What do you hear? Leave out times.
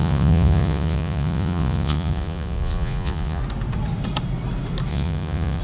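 Computer keyboard being typed on in sparse keystrokes.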